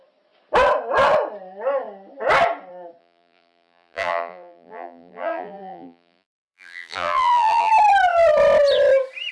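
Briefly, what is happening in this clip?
A dog howling and barking.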